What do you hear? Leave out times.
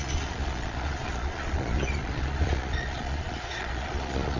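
Train running past, a steady low rumble with scattered clicks of wheels on the rails.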